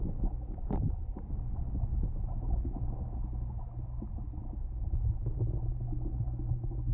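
Muffled low rumble of pool water heard through a camera held underwater, with a brief knock about a second in.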